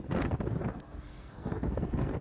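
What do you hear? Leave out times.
Wind buffeting the microphone of a phone filming from a moving vehicle, over road noise.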